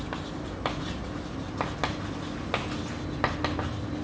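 Chalk writing on a blackboard: about eight short, sharp, irregular taps and scrapes as words are chalked, over a faint steady room hum.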